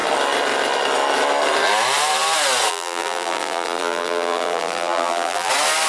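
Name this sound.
chainsaw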